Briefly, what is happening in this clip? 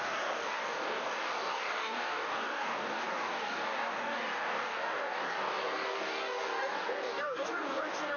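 Pack of IMCA Hobby Stock race cars running flat out around a dirt oval, engine sound loud and continuous.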